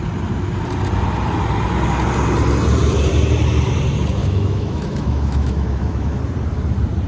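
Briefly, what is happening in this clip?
Cars and a police cruiser driving slowly past one after another, their engine and tyre noise over a steady low rumble.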